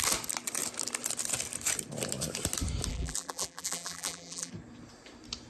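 Foil wrapper of a baseball card pack crinkling and tearing as it is pulled open by hand, in quick crackles and clicks that die down after about four and a half seconds.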